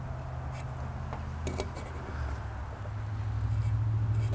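Steady low machine drone of a running motor, with a few light clicks of a metal caliper being handled against an aluminium carburetor hat.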